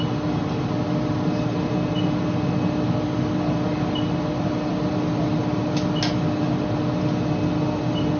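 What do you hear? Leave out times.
Steady engine drone of fireground equipment.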